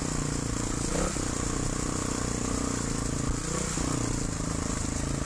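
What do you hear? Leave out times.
Trial motorcycle engine running at low speed with short throttle blips.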